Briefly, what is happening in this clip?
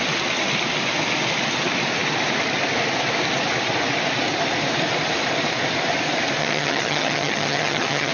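Shallow rocky river rushing steadily over stones.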